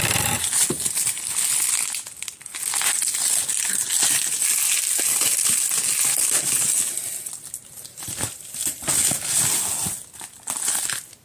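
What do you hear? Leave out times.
Plastic bubble mailer crinkling and tearing as it is cut open with scissors and pulled apart, in irregular bursts.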